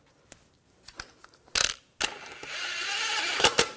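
Light metal clicks as a lug bolt is threaded in by hand and a brief clank, then about two seconds in a cordless impact wrench spins the lug bolt down with a steady high whine, with a few sharp knocks near the end.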